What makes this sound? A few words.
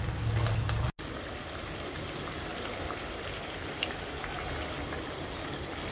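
simmering curry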